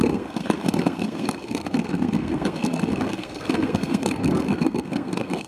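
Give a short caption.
Mountain bike riding over a rough dirt and gravel road, heard from a camera on the handlebar: continuous rumbling and jittery rattling that rises and falls in uneven surges.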